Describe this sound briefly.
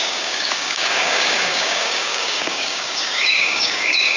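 Songbirds singing in woodland.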